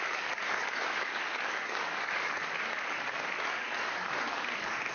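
Audience applauding, many people clapping in a dense, steady patter.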